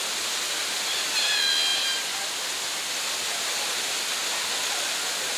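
Steady rushing of a waterfall pouring over rocks into a shallow stream. A brief high-pitched call sounds over it about a second in.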